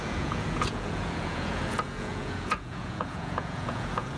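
Kitchen knife chopping garlic on a wooden chopping board: a handful of short, irregular taps as the blade hits the board. Underneath runs a steady low background rumble.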